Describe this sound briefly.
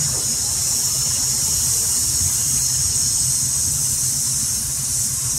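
A steady high-pitched hiss that starts abruptly and holds an even level, with a faint low hum underneath.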